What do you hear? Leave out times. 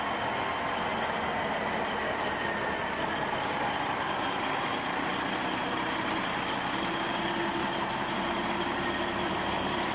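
Diesel semi tractor's engine running as the truck drives slowly by. It is steady and grows gradually louder, with a thin whine that drifts up and down in pitch.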